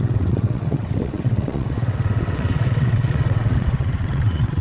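Motor vehicle engine running steadily under way, with road and wind noise.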